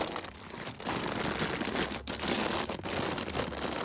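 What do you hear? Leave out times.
Plastic chip and snack bags crinkling as they are handled and pushed onto pantry shelves, loud and close, with many short breaks.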